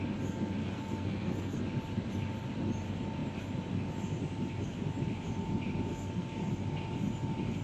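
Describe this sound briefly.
A six-colour flexo printing machine running steadily as it feeds printed plastic film over its rollers.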